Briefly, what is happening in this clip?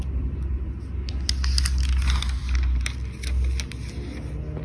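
Thin Bible pages rustling and crinkling as they are leafed through, in two clusters of crackly clicks.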